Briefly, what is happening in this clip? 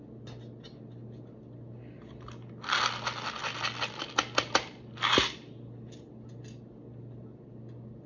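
Plastic aroma beads clattering as they are poured into a silicone mold.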